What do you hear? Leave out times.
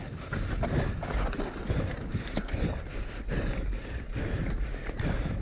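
Devinci Spartan enduro mountain bike descending fast over loose rock and gravel: tyres crunching, and the bike rattling with many short knocks over the bumps, under steady wind noise on the microphone.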